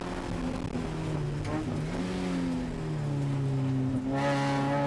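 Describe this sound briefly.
Spec Miata race car's four-cylinder engine heard from inside the cabin, pulling hard with revs climbing along the straights and dropping sharply several times as the driver lifts and shifts down for corners.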